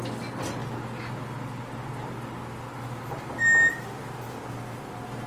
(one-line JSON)
{"title": "Library of Congress, Jefferson Bldg", "date": "2010-11-04 16:34:00", "description": "Taking the elevator from the basement tunnel to the main reading room in the Library of Congress - Jefferson Building.", "latitude": "38.89", "longitude": "-77.00", "altitude": "27", "timezone": "America/New_York"}